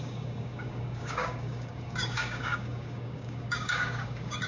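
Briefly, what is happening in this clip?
A small metal offset spatula clicking and scraping against the cups of a metal muffin pan as baked pancakes are pried out: a handful of faint, light clicks in two clusters.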